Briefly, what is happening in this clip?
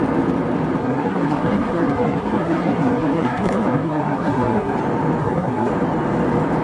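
Steady cabin noise of a jet airliner in flight, heard from inside the passenger cabin: an even, unbroken drone of the engines and rushing air.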